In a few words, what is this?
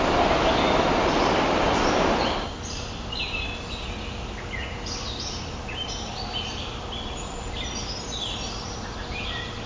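birds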